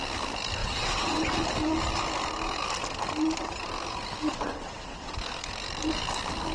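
Mountain bike rolling down a dirt singletrack: faint tyre and trail noise with scattered clicks and light rattles from the bike, and a few brief low tones, the loudest about three and a half seconds in.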